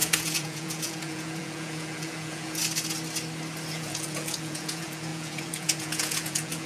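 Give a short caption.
A steady machine hum with a low pitch.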